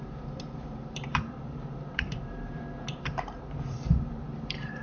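A handful of short clicks from a computer mouse and keyboard, spaced irregularly, over quiet room tone.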